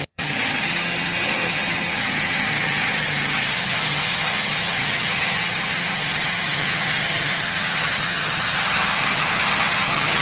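Multi-engine modified pulling tractor running flat out under load as it drags the weight-transfer sled, a dense engine roar whose pitch wavers up and down throughout. There is a very brief dropout in the sound about a third of a second in.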